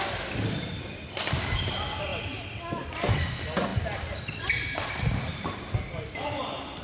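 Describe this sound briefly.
Badminton rally.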